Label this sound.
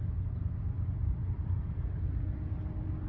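wind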